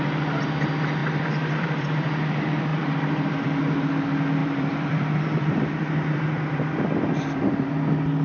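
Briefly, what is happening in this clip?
John Deere 200LC excavator's diesel engine running at a steady idle.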